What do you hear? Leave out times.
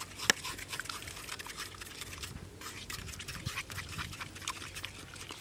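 Wooden stick crushing and stirring wet chili sauce in a stone mortar.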